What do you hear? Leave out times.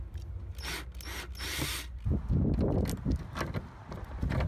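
Hands rummaging through gear in a storage locker: irregular sharp clicks, knocks and clatters as plastic cases and other items are moved about.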